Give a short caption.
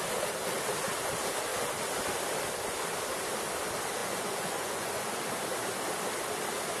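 Caledonia waterfall in Cyprus's Troodos Mountains, a tall mountain waterfall falling onto rocks: a steady, unbroken rushing of water.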